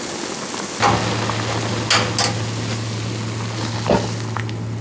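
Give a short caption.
Liquid boiling in a metal pot, a steady bubbling hiss.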